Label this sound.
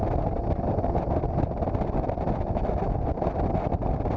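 outboard motor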